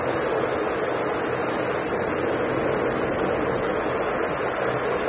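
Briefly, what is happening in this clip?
Steady background hiss with a faint low hum and no voice.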